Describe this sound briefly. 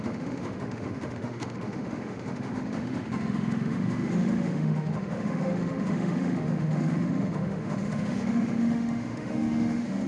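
Suzuki TS 125's two-stroke single-cylinder engine idling steadily while the bike stands.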